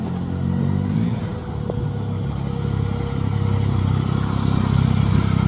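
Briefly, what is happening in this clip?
Motor vehicle engines running and passing along the street.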